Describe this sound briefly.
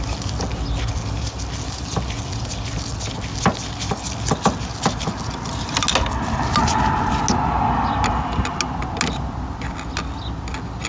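Screwdriver working loose the metal hose clamps on the fuel lines: scattered small metallic clicks and scrapes.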